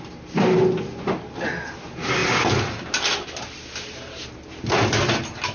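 Factory-glued LED backlight strips being yanked off a TV's metal back panel with hard tugs, in several sudden bursts of noise with quieter handling sounds between.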